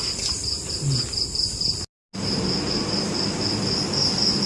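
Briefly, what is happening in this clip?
Crickets chirping in a steady, fast pulsing trill.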